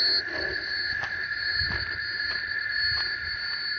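Steady high-pitched insect buzzing, held on two pitches, with faint regular crunches of footsteps through dry grass about every two-thirds of a second.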